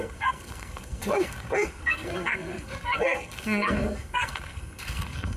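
Cane Corso puppies yipping and barking, about a dozen short high calls in quick succession, with one longer drawn-out yelp about three and a half seconds in. The calls die down in the last second.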